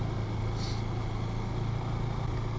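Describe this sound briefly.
The single-cylinder engine of a 2018 Husqvarna Svartpilen 401 runs steadily under way.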